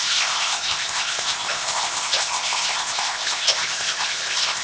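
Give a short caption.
Sink spray hose running steadily at a salon washbasin, water splashing over a client's head and into the basin as lather is rinsed out of his braided hair.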